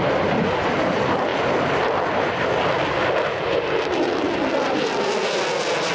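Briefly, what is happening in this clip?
F-16C Fighting Falcon's jet engine during a flying display, loud and steady throughout.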